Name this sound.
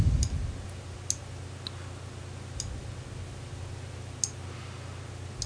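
computer mouse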